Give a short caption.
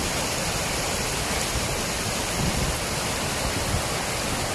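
Muddy floodwater rushing along a street and pouring over a concrete kerb, a loud steady rush of water that starts abruptly after a brief silence.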